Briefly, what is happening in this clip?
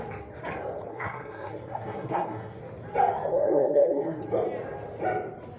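Dog barking.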